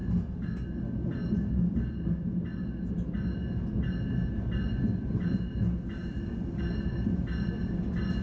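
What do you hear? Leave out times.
Inside a moving NJ Transit River Line diesel light rail car (Stadler GTW): steady low rumble of the diesel engine and wheels on the rails.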